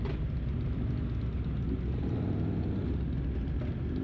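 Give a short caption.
Several motorcycle engines idling and revving at low speed, pitch rising and falling with the throttle; among them is the camera rider's BMW S 1000 XR.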